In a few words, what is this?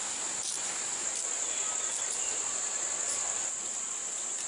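knife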